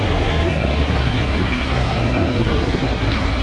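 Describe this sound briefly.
KTM 390 Adventure's single-cylinder engine running steadily at low trail speed, with the tyres rolling over loose stones.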